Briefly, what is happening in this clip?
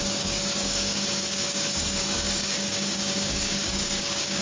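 Flux-core MIG welding arc from a Daiden MIGI 135L welder crackling and sizzling in a continuous run over a steady hum. The arc burns without breaks, the wire feeding smoothly with the drive-roller tension set.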